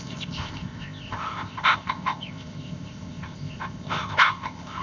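Chickens clucking, with many short high calls and louder calls about two seconds in and again near the end.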